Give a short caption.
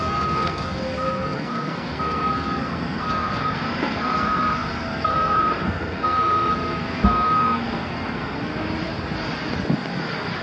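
Diesel engines of a Cat wheel loader and a Volvo excavator running steadily.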